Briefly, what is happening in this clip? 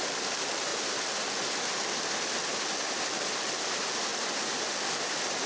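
Small waterfall: white water cascading over boulders in a mountain stream, a steady, even rush with no breaks.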